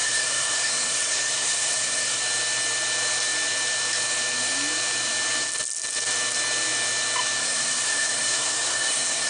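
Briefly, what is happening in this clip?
A steady hum made of several held tones.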